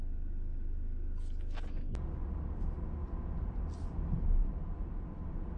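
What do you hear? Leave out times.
A steady low rumble.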